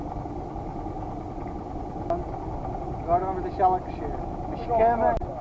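Short voiced calls, twice, about three and four and a half seconds in, over a steady low hum.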